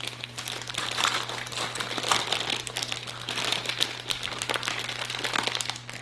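Plastic packaging bag crinkling continuously as it is handled and cut open with scissors.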